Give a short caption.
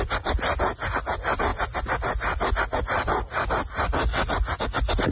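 Fine #0000 steel wool scrubbed back and forth over the rust-pitted chrome-plated metal base of a car mirror, polishing off surface rust: a fast, even rasping stroke rhythm.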